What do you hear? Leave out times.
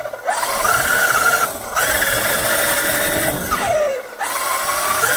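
Traxxas Unlimited Desert Racer RC truck driving hard, heard from the camera strapped to it: its brushless electric motor and drivetrain whine up and down in pitch with each burst of throttle, over the rumble and rattle of tyres and chassis on the ground.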